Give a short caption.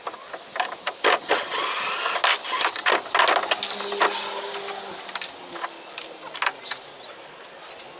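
Scattered, irregular clicks, taps and knocks as wooden canoe gunwale strips and hand tools are handled against the canoe's side.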